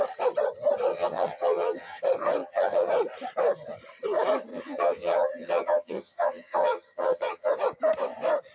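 Two chained dogs barking rapidly and without a break, about two to three barks a second.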